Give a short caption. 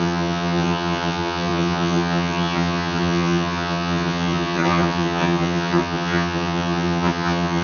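Tennis balls struck by a racket and bouncing on a hard court.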